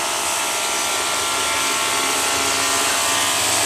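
A small electric motor running with a steady whirr and buzz.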